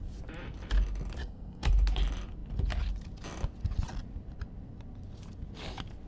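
Scattered light clicks and taps from hands working at a desk, with a louder knock about two seconds in.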